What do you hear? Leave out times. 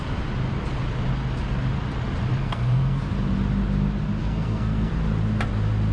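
Steady low mechanical rumble and hum.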